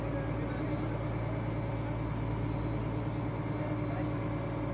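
A fishing trawler's engine running steadily under way, a constant even drone with no change in speed.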